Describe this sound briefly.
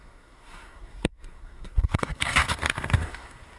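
Wind and water rushing past a kiteboarder's action camera as he rides through choppy surf.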